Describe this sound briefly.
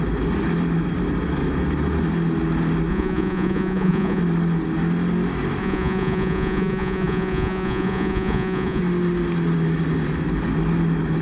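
Race car engine running hard, heard from inside the cockpit.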